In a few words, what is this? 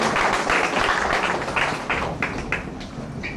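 applause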